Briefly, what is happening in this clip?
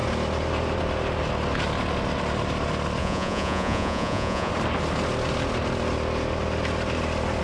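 Go-kart's small engine running at speed, heard from on board the kart. Its note holds steady along the straight.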